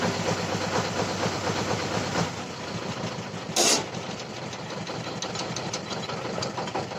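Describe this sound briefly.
T-25 tractor's two-cylinder air-cooled diesel idling steadily, with a few sharp metal clanks from the trailer being coupled to the tractor's rear hitch.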